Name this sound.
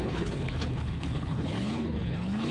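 car engine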